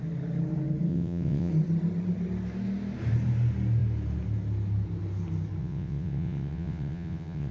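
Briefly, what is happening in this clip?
A motor vehicle's engine running close by.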